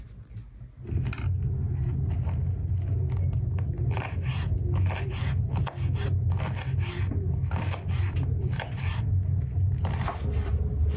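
Kitchen knife chopping green onions on a wooden cutting board: a quick, irregular run of cuts that starts about a second in, over a steady low rumble.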